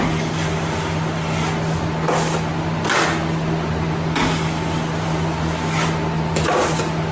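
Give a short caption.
Drywall knife and trowel working joint compound across a wall in a skim coat.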